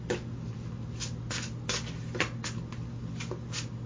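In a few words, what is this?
playing cards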